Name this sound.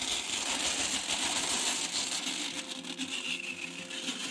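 pouring grain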